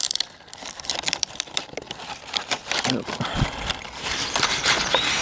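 Clear plastic blister packaging being torn open and crinkled by hand: a loud rip in the first half-second, then scattered crinkles and sharp clicks of stiff plastic being pulled apart.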